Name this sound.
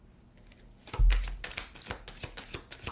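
playing cards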